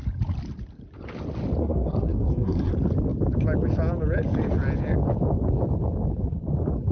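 Wind buffeting the phone's microphone: a steady low rumble that sets in about half a second in, with a few brief bits of speech over it.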